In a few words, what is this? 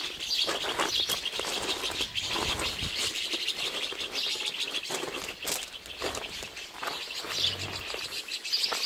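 birds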